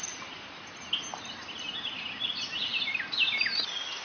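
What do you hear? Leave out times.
Cedar waxwings calling: short, thin, very high-pitched whistled notes, given in little groups of two to four again and again, with lower chattering bird chirps between them.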